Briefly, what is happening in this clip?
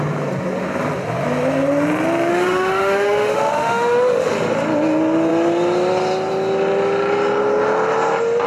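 Twin-turbo Lamborghini and a turbocharged Pontiac Trans Am accelerating hard side by side in a roll race, their engines rising in pitch through the gears with a drop at each shift.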